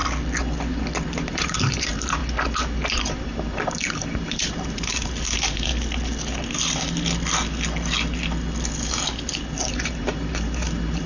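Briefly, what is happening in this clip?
Biting and chewing glazed fried chicken: irregular crisp crunches and crackles of the coating, scattered all through, with wet chewing between them.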